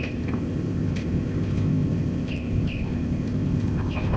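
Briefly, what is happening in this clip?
Vaporetto's diesel engine idling steadily with a low hum while the boat lies at the landing stage.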